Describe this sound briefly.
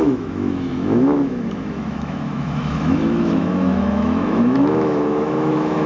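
Sports car engines revving hard and pulling away.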